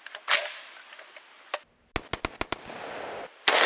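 Saiga-12 semi-automatic shotgun bump-fired with a Fostech Bumpski stock: a few single shots in the first second, a quick string of about seven shots around two seconds in, then a fast, sustained string of shots starting near the end.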